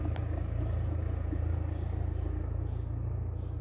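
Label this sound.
tractor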